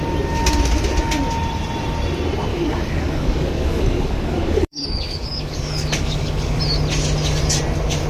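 Fantail pigeons cooing in low, wavering notes, with wings flapping. After a brief break about four and a half seconds in, high short bird chirps come in over a steady low hum.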